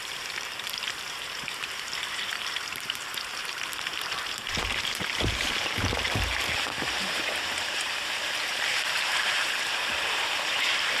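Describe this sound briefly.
Slices of meat frying in hot fat in a frying pan over a campfire.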